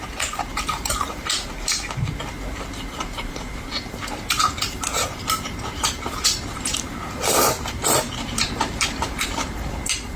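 Utensils clicking and clinking against dishware in a rapid, irregular run of sharp clicks, with two louder, longer noises about three-quarters of the way through.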